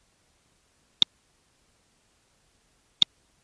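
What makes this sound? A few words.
computer mouse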